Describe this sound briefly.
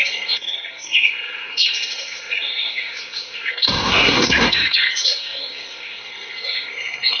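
Birds chirping and trilling throughout.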